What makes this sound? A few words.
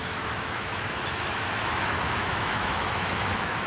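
ambience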